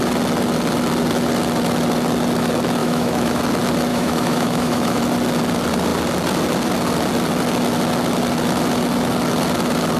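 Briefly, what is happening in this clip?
Cessna 152's four-cylinder Lycoming engine and propeller running steadily in flight, heard inside the small cabin with a hiss of airflow.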